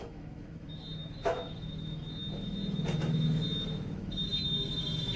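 Mustard seeds start to crackle and spit in hot oil in a small tempering pan on a gas stove, with a few knocks of utensils before them. A steady high whistle-like tone holds for a few seconds, breaks off, and comes back briefly.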